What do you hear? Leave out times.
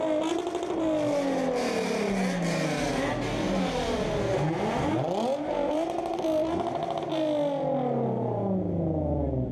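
A car engine revving hard again and again.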